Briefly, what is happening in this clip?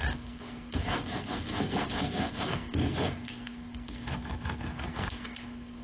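An ink brayer rolling and rubbing over a carved wooden relief in repeated strokes, mixed with scattered clicks and knocks. A faint steady hum runs underneath.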